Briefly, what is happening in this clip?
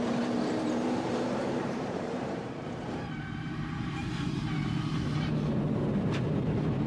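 Stock car race engines and track noise from a race broadcast: a steady engine drone with a rushing haze.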